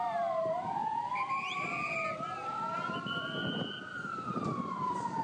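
Sirens of race escort vehicles wailing, at least two of them slowly sliding up and down out of step so their pitches cross, over a low vehicle rumble.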